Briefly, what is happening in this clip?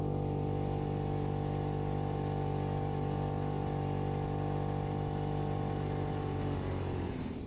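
ATV engine running at steady high revs under load.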